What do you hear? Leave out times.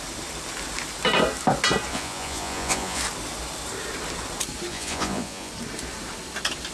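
Metal cooking pot of goat rib meat boiling over a wood fire.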